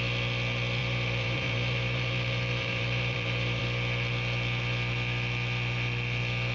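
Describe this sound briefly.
A running appliance motor: a steady electric hum with a constant hiss above it, unchanging throughout.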